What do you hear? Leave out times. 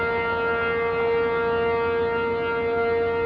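Outdoor warning siren holding one steady, unwavering tone with a rich stack of overtones.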